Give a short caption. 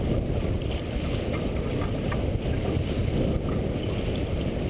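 Steady wind noise buffeting the microphone over the rush of water along the hull of a T-10 racing sailboat under way in choppy water, mostly a low roar.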